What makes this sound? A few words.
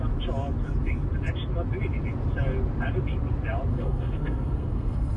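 car interior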